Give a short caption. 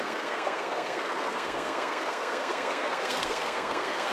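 Steady rush of a shallow river running over stones, with no break.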